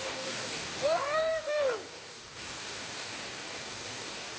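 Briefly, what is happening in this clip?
Underground waterfall pouring into a pool, a steady rushing of water.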